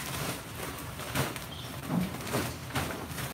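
Irregular soft knocks and rustles of plastic-wrapped wood-ear mushroom baglogs being handled and passed down from a truck bed. The sound cuts out briefly near the end.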